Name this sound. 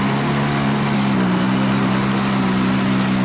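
ATV engine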